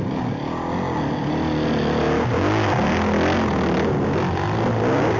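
Off-road motorcycle engines running and revving, with a steady low drone under revs that repeatedly rise and fall.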